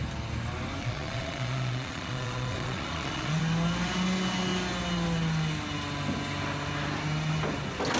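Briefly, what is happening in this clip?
Front-loader garbage truck idling steadily, with occasional knocks as trash bags go into its front container.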